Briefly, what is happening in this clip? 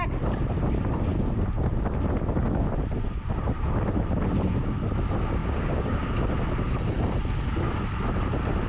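Steady wind rushing over the camera microphone of a road bike riding in a pack at about 25 mph.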